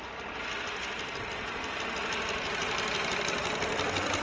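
A model airplane's engine running steadily, growing gradually louder.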